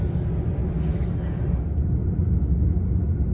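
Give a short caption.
Steady low rumble of a double-decker commuter train running along the line, heard from inside the passenger car.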